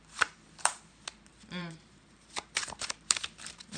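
Tarot deck being shuffled by hand: two sharp card clicks about half a second apart near the start, then a quick run of card flicks in the second half.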